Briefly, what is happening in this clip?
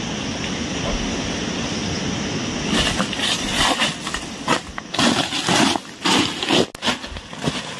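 Dry leaves and twigs rustling and crackling as a person moves through forest undergrowth and leaf litter, with a chicken's wings flapping.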